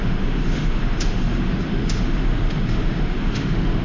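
Loud, steady rumbling background noise, like machinery or an engine running, with a few sharp clicks from eating, about a second in, two seconds in and near the end.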